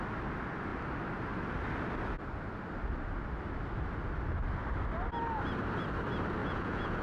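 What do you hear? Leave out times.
Seals and sea lions calling with short honking barks over a steady wash of surf and wind.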